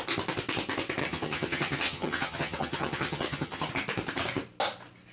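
A deck of tarot cards being shuffled by hand: a rapid, continuous patter of card-edge clicks that stops shortly before the end, followed by one sharp tap.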